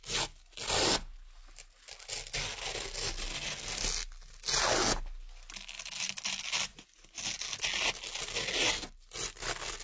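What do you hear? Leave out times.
Circular Velcro hook-and-loop patches being peeled off a Velcro board one after another.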